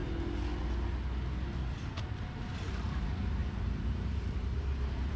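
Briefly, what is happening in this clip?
Street traffic.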